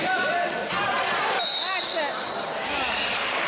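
Basketball dribbled on a hardwood gym floor, with sneakers squeaking as players move, in a large echoing gym.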